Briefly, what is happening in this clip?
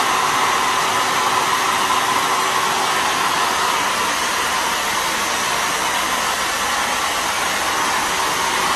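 Electric ULV cold fogger's blower motor running steadily, pushing out a dense disinfectant mist with a loud, even rushing whir.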